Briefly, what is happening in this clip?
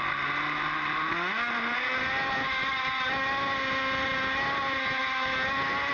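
Small two-stroke gas engine of an R42 radio-controlled boat, heard from on board.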